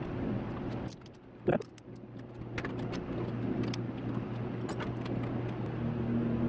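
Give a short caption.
Scattered metallic clicks and clinks of bolts and hand tools being worked on an engine's alternator bracket, over a steady low hum.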